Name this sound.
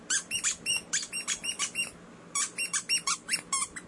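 squeaky toy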